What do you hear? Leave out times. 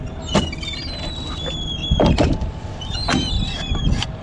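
Fillet knife working through a striped bass on a plastic cutting board: scraping and crunching as the blade cuts along the backbone and ribs, with a few sharp knocks.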